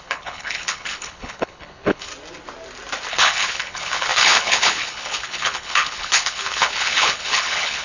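Plastic shrink-wrap being peeled off a Blu-ray case and crinkled in the hands: a dense run of crackling rustle from about two seconds in, broken by a few sharp clicks.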